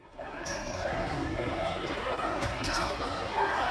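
Live game sound in a basketball gym: a basketball bouncing on the hardwood court amid the chatter of the crowd and players.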